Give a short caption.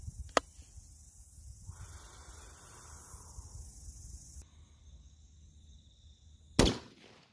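Ruger M77 bolt-action rifle in .308 being handled up close: a string of sharp metallic clicks and clacks as the bolt and action are worked.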